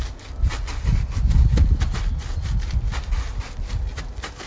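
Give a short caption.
Quick, light footsteps and shoe scuffs on artificial grass as a child steps back and forth over a football, heard as many irregular sharp taps and scrapes.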